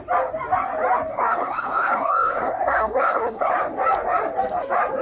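A team of sled dogs barking and yelping, many at once in a continuous din, while being harnessed for a run. A longer wavering cry rises above the rest about halfway through.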